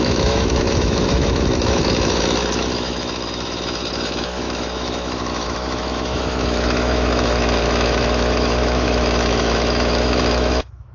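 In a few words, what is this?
string trimmer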